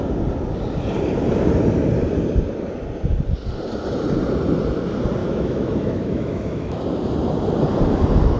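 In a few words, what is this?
ocean surf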